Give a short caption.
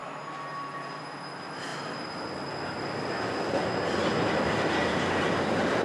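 De Lijn low-floor tram pulling out of an underground station and passing close by. Its rolling rumble and wheel noise grow steadily louder as it gathers speed, with a faint high wheel squeal over it.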